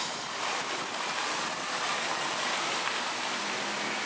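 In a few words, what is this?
truck engine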